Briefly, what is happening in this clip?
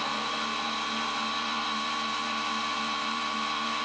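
Compressed-air spray gun hissing as wood finish is sprayed.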